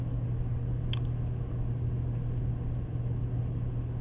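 Steady low mechanical hum, with a single brief sharp click about a second in.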